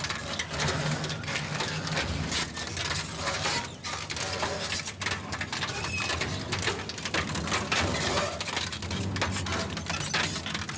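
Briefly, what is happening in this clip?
Twin-shaft industrial shredder running: a steady low motor hum under a dense, irregular stream of sharp cracks and crunches as its toothed rotors break up material.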